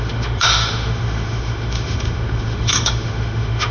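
A few sharp metal clicks, the loudest about half a second in and another near three seconds, as valve-train parts are fitted by hand on a Predator 212 engine's cylinder head. A steady low hum sits underneath.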